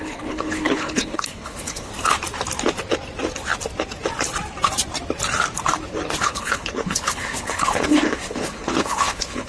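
Baked clay balls (edible claypot 'cookies') being bitten and chewed close to the microphone: irregular sharp crunches, several close together at times.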